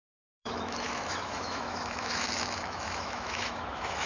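Outdoor woodland ambience that cuts in abruptly after silence, a little over half a second in. It is a steady background hiss with a faint steady hum, typical of insects buzzing in the open air.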